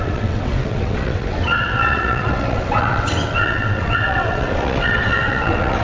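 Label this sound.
dog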